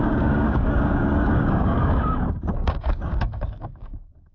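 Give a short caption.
Axial RC crawler's electric motor and gears whining loudly, heard through a camera mounted on the truck.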